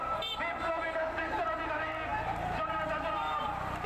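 A man's voice speaking continuously, with street traffic noise underneath.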